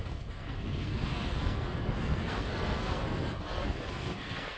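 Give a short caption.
Wind rushing and buffeting over a helmet camera's microphone during a downhill ski run, a steady loud rumble, with the hiss of skis sliding over firm, crusty snow.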